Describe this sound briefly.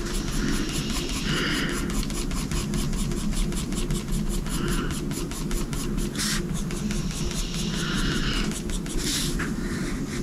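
Faber-Castell Polychromos coloured pencil scratching faintly on paper in short, repeated strokes.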